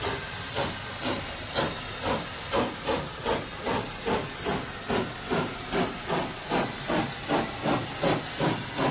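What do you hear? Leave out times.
USATC S160 2-8-0 steam locomotive No. 5820 hauling a train of coaches.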